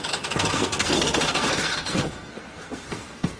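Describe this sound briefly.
Passenger train coach wheels clattering over the rails, with a run of sharp knocks over a steady rumble, heard from an open coach door while rolling into a station.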